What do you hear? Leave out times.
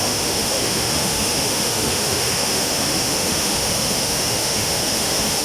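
Waterfall pouring over rocks into a pool close by: a loud, steady rush of falling water.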